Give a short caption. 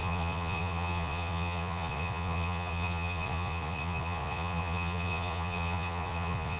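Homemade brake-disc lathe running steadily, its electric motor and spindle humming with a faint high whine.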